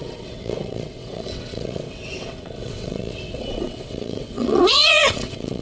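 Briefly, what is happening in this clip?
Tabby cat close up, purring faintly.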